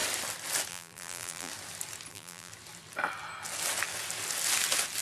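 Clear plastic packaging bag crinkling and rustling as it is handled, with a short squeak about three seconds in.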